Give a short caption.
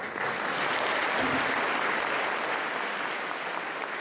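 Audience applauding.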